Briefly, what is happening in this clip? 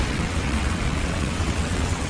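Steady city street traffic: cars driving on a wet road, an even hiss with a low rumble underneath.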